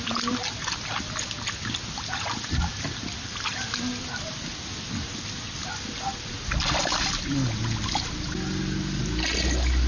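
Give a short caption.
Pond water at the bank splashing and trickling as it is handled, in small irregular splashes and drips.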